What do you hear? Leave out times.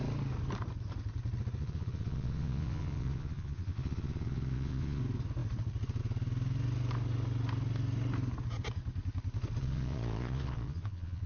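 Polaris Sportsman 570 ATV's single-cylinder engine running under load at crawling speed on a rocky climb, the throttle rising and falling, with a few short knocks.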